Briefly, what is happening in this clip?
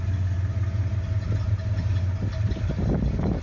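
1965 Pontiac GTO's 389 V8 with a Melling hydraulic 068-grind cam and a Holley 650 double-pumper carburettor, idling steadily.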